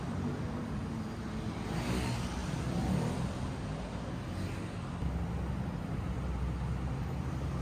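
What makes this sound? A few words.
road traffic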